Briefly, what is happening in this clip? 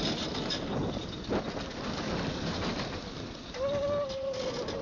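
Roller coaster train running along its track: loud, continuous rumbling and rattling.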